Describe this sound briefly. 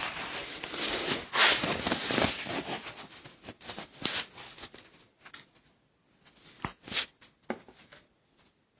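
Rustling, crunching steps through deep snow, a few light clicks.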